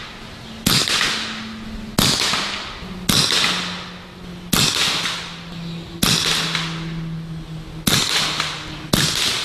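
Bintac T9 PCP air pistol fired through a moderator, seven shots about one to one and a half seconds apart, each a sharp crack with a short trailing ring.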